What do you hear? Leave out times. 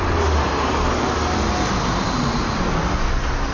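Articulated electric tram pulling into a stop and slowing to a halt: a low rumble with a faint falling whine as it slows.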